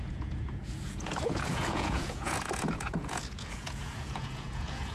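Baitcasting reel being wound in, with irregular clicks and knocks from the rod and reel handled aboard a fishing kayak, busiest in the first half.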